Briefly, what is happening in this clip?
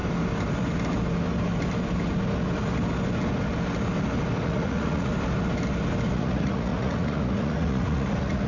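Ocean surf breaking.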